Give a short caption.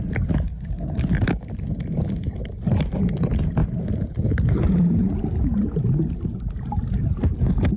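Underwater sound picked up by a submerged camera: a loud, deep, muffled rumble of moving water with gurgling and many sharp clicks and knocks.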